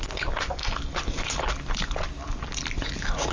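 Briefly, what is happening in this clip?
Close-miked eating of mutton curry and pulao by hand.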